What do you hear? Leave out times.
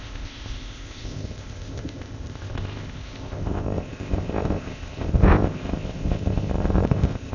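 Mountain bike riding over a dry dirt trail: wind buffeting the microphone over tyre rumble.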